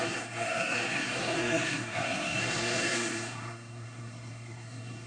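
5-axis CNC machining centre milling laminated katsura wood with a ball-end cutter: a steady spindle whine under a rasping cutting noise. The cutting noise drops away for about two seconds past the middle, then resumes.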